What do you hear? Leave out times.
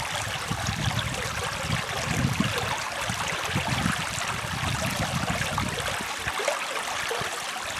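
Water of a small stream running steadily. Wind buffets the microphone in low rumbling gusts.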